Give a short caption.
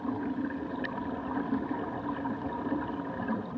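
Muffled underwater sound through a camera housing: a steady motor hum carried through the water.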